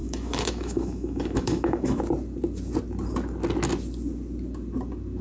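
Handling noises as a plastic-gloved hand sets the rubber barrel of a rock tumbler onto its rollers: a flurry of crinkles, rustles and small knocks for about four seconds, over a steady low hum.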